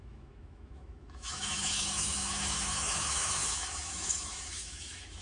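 Steam wand of a Milesto Elaine M3 (EM19-M3) espresso machine purging into a cloth after steaming milk: a loud hiss of steam starts suddenly about one and a half seconds in, with a low steady hum under it at first, and tapers off near the end.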